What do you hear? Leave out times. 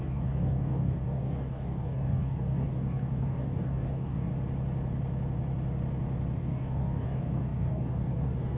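Steady engine drone and road noise heard inside a vehicle's cab at highway speed.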